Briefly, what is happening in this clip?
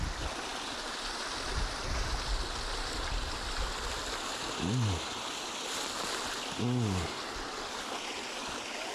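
Bracken fronds brushing and rustling against the body and a pole-mounted GoPro microphone while someone pushes through dense ferns, with irregular low handling rumbles and knocks on the mic.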